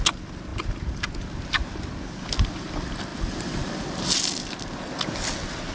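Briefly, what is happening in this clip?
Light metallic clinks now and then, like spoons and forks against plates during a meal, over a steady low rumble of wind on the microphone.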